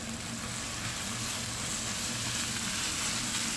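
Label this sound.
frying food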